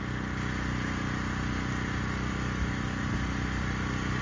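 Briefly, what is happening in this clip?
An engine idling steadily under the general hum of city street noise.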